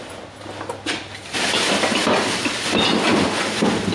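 Rustling and clattering of objects being handled, with three sharp clinks of hard items about two, three and nearly four seconds in.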